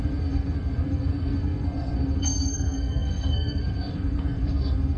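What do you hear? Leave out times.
Class 186 TRAXX electric locomotive under way, heard from inside its cab: a steady rumble of the running train with a constant hum.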